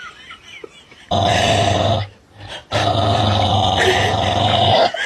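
Small black-and-tan dog growling in two long, loud bouts, the first about a second long and the second about two seconds, as a snarling warning with teeth bared.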